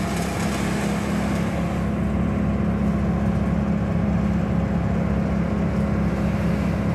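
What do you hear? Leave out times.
A tree-service machine engine running at a steady speed, a constant low drone.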